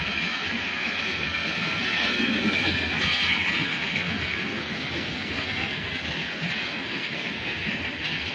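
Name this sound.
freight train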